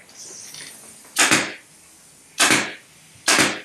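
Pneumatic upholstery staple gun fired three times into the fabric of a chair back: three sharp shots, roughly a second apart, the last two closer together.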